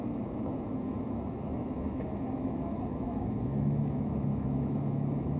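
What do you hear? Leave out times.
Street ambience: a steady mix of town traffic and distant voices.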